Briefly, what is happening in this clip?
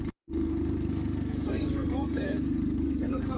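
Turbocharged Honda D16 four-cylinder engine idling steadily with the radiator open while the cooling system is burped of air.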